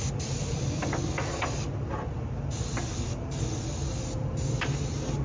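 Paint spray gun spraying black paint onto a masonry wall: a hiss that starts and stops in several bursts as the trigger is pulled and released. A steady low hum and a few short sharp ticks run underneath.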